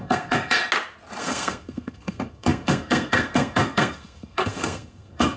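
Small ball-peen hammer lightly tapping a paper gasket sheet against the edge of a cast Maytag engine tank, so that the sharp edge cuts the gasket. The quick taps come several half a second in runs, with short pauses between them.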